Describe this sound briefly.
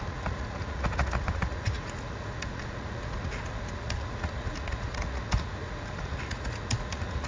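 Typing on a computer keyboard.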